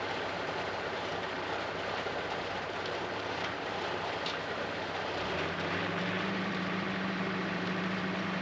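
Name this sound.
tractor engine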